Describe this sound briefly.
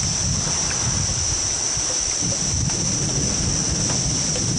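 Crickets chirping in a steady, high-pitched night chorus, faint, over a low uneven rumble with a few soft knocks.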